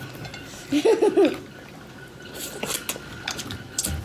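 A child's brief wavering vocal sound about a second in, then faint clicks and slurps of children eating ramen noodles with wooden chopsticks from plates.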